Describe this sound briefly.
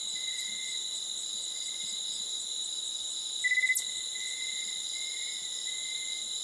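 Night insect chorus: steady high-pitched trilling layered at several pitches.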